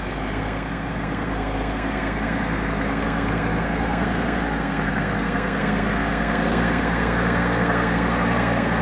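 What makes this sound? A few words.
tractor engine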